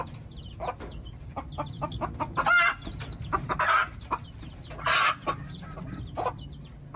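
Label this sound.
chicken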